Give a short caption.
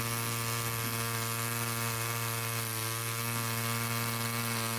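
BollAero 18 home-built 1.8 cc piston-ported model diesel (compression-ignition) engine running steadily with its propeller, holding an even pitch throughout.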